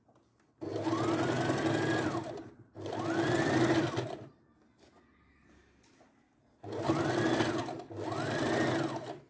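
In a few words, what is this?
sewing machine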